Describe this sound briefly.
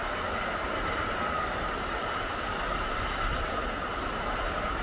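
A locomotive-hauled train passing close by over a level crossing: a loud, steady rolling noise of wheels on rails, with a steady high ringing tone above it.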